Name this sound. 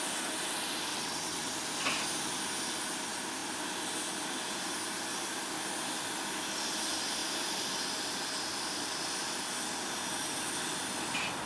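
aircraft turbine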